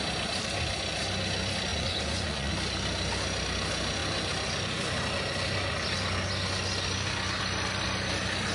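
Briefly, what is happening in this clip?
A large engine idling, a steady low hum that holds even throughout.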